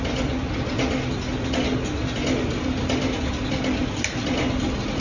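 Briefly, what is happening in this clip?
Electric mixer running steadily with a constant hum.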